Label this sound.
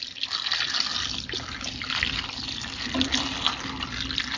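liquid pouring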